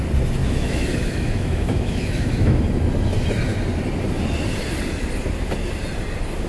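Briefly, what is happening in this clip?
A train passing: a loud steady rumble with scattered wheel clicks.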